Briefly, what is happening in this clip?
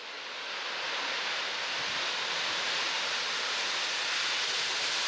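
Jet engine noise of a Boeing 737-800's CFM56 engines as the airliner rolls out on a wet runway after landing, growing louder as it draws close, with wind on the microphone.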